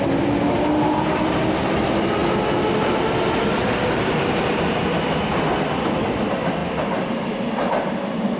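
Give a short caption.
Electric commuter train with VVVF inverter traction pulling out of a station.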